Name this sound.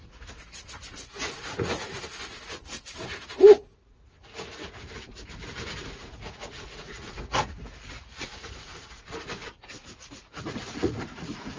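spray gun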